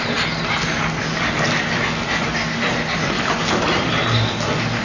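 English bulldog puppies scuffling and playing on a tiled floor: many light, irregular clicks and scrapes of paws and claws on the tile, with small dog noises mixed in.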